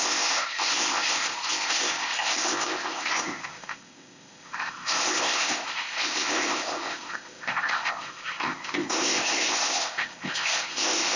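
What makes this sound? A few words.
packing peanuts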